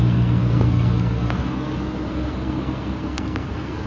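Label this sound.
engine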